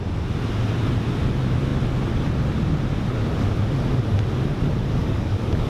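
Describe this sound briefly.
Heavy ocean surf breaking on the beach: a steady, loud rush of waves with a low rumble of wind on the microphone.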